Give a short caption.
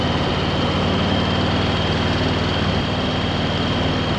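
Harley-Davidson Street Bob 114's Milwaukee-Eight 114 V-twin on stock exhaust pipes, running under way on the road.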